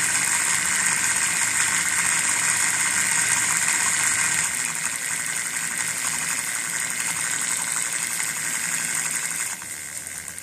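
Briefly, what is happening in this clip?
Small brushed DC motor driving a steel roller through rubber-rimmed wheels, running with a steady whir and hiss under a speed controller.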